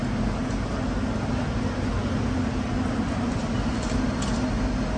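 A steady low mechanical hum under an even hiss, with a few faint light clicks about three to four and a half seconds in.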